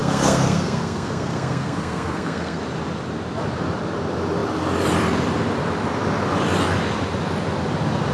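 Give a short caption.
Road traffic passing close by: motorbikes and cars going past one after another over a steady traffic hum.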